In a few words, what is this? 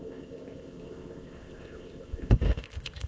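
water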